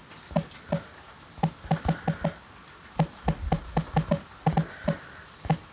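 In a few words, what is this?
tapping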